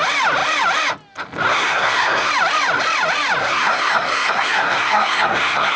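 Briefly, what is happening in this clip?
Starter motor cranking the UTB 650 tractor's diesel engine on a cold start at −15 °C, a whine that rises and falls with each compression stroke. It comes in bursts.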